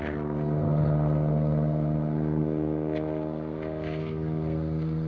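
An engine idling, a steady low hum that holds one pitch throughout.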